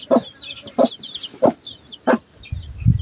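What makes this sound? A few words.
chicken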